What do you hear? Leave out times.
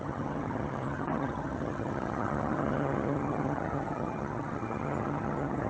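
Distant jet engines of an Airbus A320-232 (IAE V2500 turbofans) on landing approach: a steady rush of noise that grows slightly louder.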